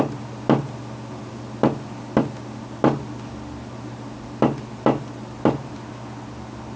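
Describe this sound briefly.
A fingertip tapping on a wooden floor: about a dozen single, sharp taps at an uneven pace over a faint low hum.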